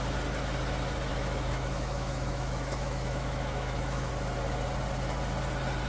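The 10 HP petrol engine of a Sraja R525 walk-behind power tiller runs at a steady, unchanging speed while its front reaper attachment cuts standing wheat.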